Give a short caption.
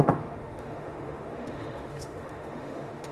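Soft, wet squishes and small clicks of pieces of boiled chicken meat being handled and dropped into a glass blender jar.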